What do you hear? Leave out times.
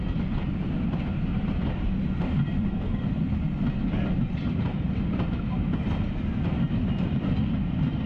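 Passenger coaches of a charter train rolling past close by, their wheels clicking steadily over the rail joints in a continuous clickety-clack.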